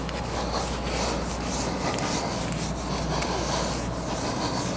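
Whiteboard eraser wiping across a whiteboard: a faint, continuous scratchy rubbing over a steady low room hum.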